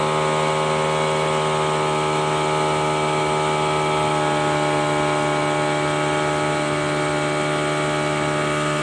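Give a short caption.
Yamaha 40 hp outboard motor running steadily at high speed, driving a speedboat along a river.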